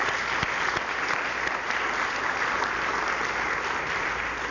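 Audience applauding, a steady dense clapping that begins to thin out near the end.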